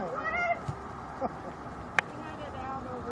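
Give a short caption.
Shouts and calls from players and spectators across an outdoor soccer field, too distant for words.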